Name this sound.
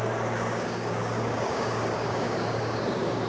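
diesel locomotive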